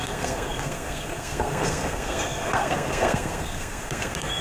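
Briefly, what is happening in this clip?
A loose piece of plastic flapping, heard as irregular light clicks and ticks over a low steady rumble.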